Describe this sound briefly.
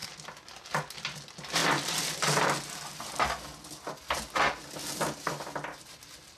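Glass marbles clicking and rattling as they are picked out of a plastic bag and set into the recesses of a plastic game tray, with the bag crinkling.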